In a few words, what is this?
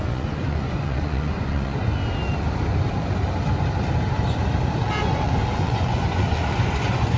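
bus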